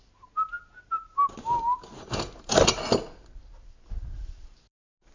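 A person whistling a few short notes that step and slide in pitch. About two and a half seconds in comes a loud burst of rustling and handling noise, with more shuffling noise near the end.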